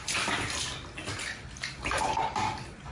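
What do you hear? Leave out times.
Water splashing during a husky's bath.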